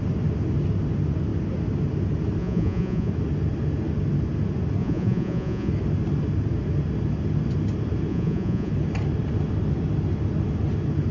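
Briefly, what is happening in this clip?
Steady low rumble of cabin noise inside a Boeing 787-9 airliner in flight, airflow and engine noise heard through the cabin, during the descent toward landing.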